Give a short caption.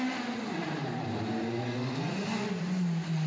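Competition hatchback's engine revving hard, pitch climbing and dropping away again and again as the car accelerates and lifts through a tight gymkhana course.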